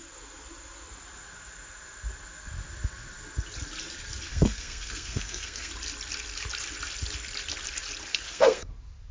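Water running from a tap into a bathroom sink while soapy hands are rubbed and rinsed under it, with a few small knocks. The water sound breaks off abruptly about eight and a half seconds in, and a loud rushing noise comes in near the end.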